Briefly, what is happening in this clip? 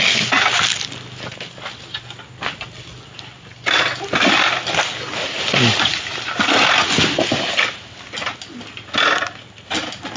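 Long-poled harvesting sickle (Camel King 111) pulled through the stalks of oil palm fronds: repeated crunching and crackling strokes as the blade cuts the fibrous frond bases.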